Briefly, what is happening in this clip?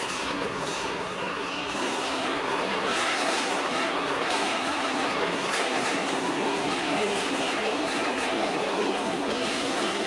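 Kawasaki-built R142A subway train entering an underground station.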